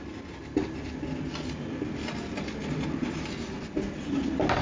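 Marker pen writing on a whiteboard: faint scratching strokes, with a few light taps and one slightly louder tap about four and a half seconds in.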